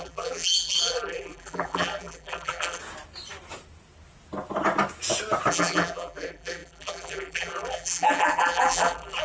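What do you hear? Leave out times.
Khaki Campbell duck quacking in a quick run of calls, mixed with human voices and laughter.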